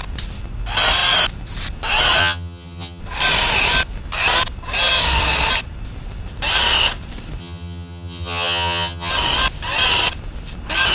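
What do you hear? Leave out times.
Footsteps and shuffling through dry fallen leaves and brush.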